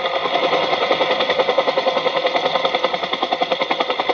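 A small motor running with a steady rapid rattle, about ten beats a second.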